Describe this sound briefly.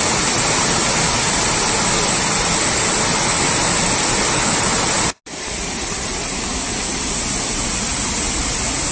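Clear mountain stream rushing and cascading over boulders in small falls, a steady even rush of water.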